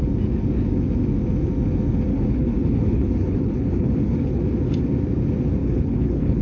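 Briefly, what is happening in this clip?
Airliner cabin noise in flight: a steady, unchanging drone of engines and rushing air, heavy in the low end.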